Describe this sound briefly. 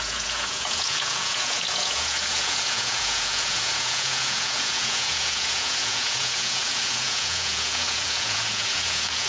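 Raw cut potatoes deep-frying in rice bran oil at about 360–370 °F in a cast-iron skillet: a steady, dense sizzle of bubbling oil with scattered sharp pops as water cooks out of the potatoes. This is the first fry of double-fried fries.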